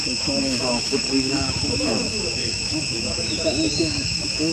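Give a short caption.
Steady, shrill insect chorus holding a few high pitches.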